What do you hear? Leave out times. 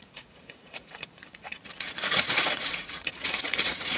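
Subway sandwich paper wrapper crinkling and rustling as it is handled, in irregular bursts.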